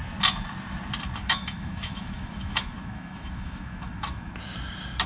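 Light clicks and taps of fingers handling a carburetor gasket and its mounting screws on a small generator engine, about five scattered ticks over a steady low background rumble.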